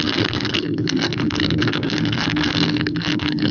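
A clear plastic lure packet crinkling and rustling in the hands as it is handled and opened, a dense, continuous run of fine crackles.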